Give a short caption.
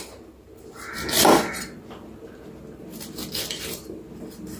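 Large kitchen knife slicing the rind off a whole pineapple on a wooden cutting board.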